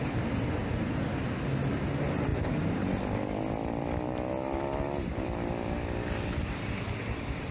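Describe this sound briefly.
Road traffic heard from a bicycle riding among cars and motorcycles: a steady rush of traffic noise.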